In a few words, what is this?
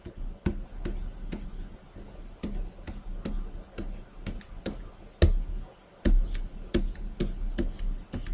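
stylus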